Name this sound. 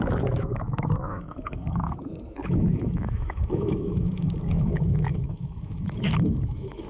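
underwater water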